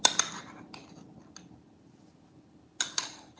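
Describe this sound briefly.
Kitchen handling sounds.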